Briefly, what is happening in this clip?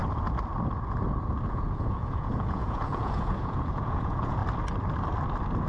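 Steady wind rushing over the microphone with a low rumble and scattered short rattles, the ride noise of travelling fast over a rough, rocky trail.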